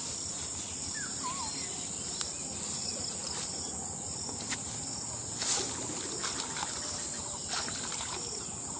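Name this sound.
insects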